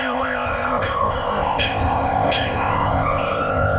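Fire engine sirens sounding close by. One siren holds a long tone that slowly falls in pitch, and another sweeps up and down over it.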